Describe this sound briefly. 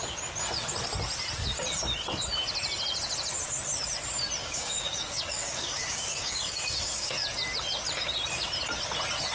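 A wooden spoon stirring and scraping a thick onion-tomato masala in an aluminium pot.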